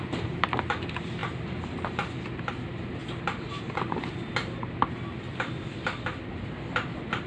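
Plastic refill pouches being handled, with irregular light clicks and crinkles several times a second over a steady low background hum.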